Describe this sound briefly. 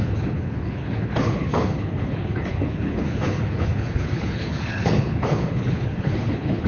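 A freight train's cars rolling past in a continuous rumble, steel wheels clattering over rail joints, with brief high-pitched wheel squeals now and then.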